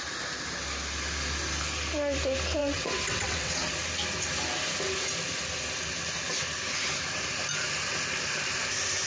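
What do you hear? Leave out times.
Ground onion paste sizzling in oil in a steel pot while being stirred with a wooden spoon, its water cooking off.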